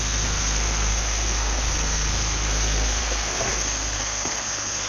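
Water rushing down a steep concrete ditch: a steady hiss, with a low rumble underneath that drops away about three seconds in.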